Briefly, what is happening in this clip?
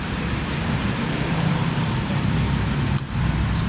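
Steady low rumble, with four sharp clinks of a metal spoon as the chili and fish-sauce filling is spooned into snail shells on the grill.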